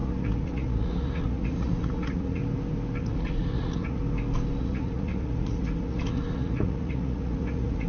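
Steady electrical hum with a faint high-pitched whine, overlaid by scattered small ticks and clicks from a circuit board being handled in the fingers.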